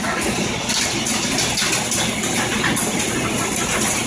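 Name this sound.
hail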